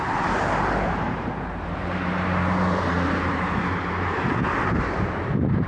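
A large motorhome driving past close by, its engine and tyre noise loudest in the first second, then a steady low engine hum. A few short knocks near the end.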